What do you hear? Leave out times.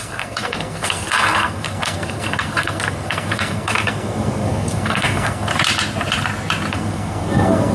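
Irregular small clicks and knocks from a toy Volkswagen pickup truck being handled: its door opened and shut, and the toy set down on a wooden floor. A steady low hum runs underneath.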